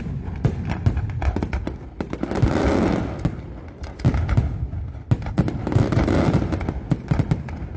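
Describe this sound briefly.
Fireworks display.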